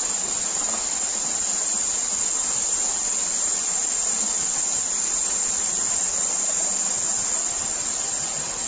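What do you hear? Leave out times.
Steady, high-pitched chorus of crickets stridulating without a break.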